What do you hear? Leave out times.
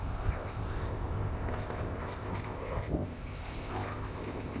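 Wind rushing over a GoPro's microphone and tyres rumbling on a dirt trail as a Scott Gambler downhill mountain bike is ridden fast, a loud steady roar of noise.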